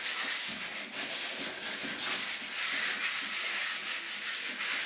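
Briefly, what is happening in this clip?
Fine-grit sandpaper rubbed by hand over the stained and polyurethaned finish of a fiberglass door.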